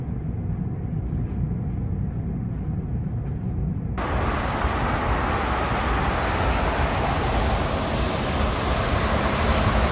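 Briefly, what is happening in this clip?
A steady, muffled low rumble.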